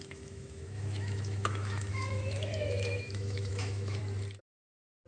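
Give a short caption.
Batter-coated stuffed chillies frying in hot oil in a wok, sizzling and crackling, with a metal spatula scraping and tapping the wok as they are turned.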